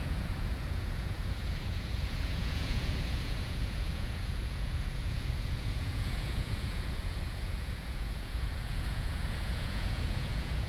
Laomei, Shimen Dist., New Taipei City - The sound of the waves